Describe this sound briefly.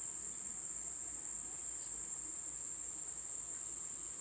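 A steady, high-pitched chorus of insects, likely crickets, trilling without a break.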